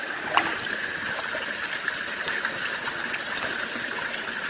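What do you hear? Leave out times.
Steady trickle of running water in a garden fish pond.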